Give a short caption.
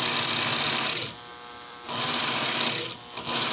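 Dremel rotary tool running steadily.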